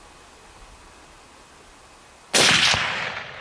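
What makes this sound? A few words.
rifle shot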